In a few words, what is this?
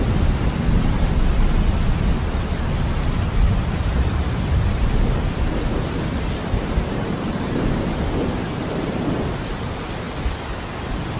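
thunderstorm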